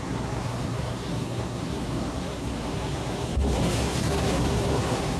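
Steady rush of sea surf and wind, with wind buffeting the microphone; a louder buffet with a deep rumble hits about three and a half seconds in.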